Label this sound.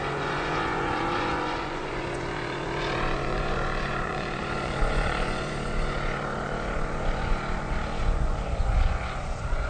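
model airplane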